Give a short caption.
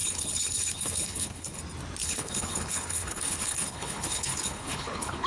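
A bunch of metal keys on a carabiner jangling as they are shaken, a dense run of irregular high-pitched clinks.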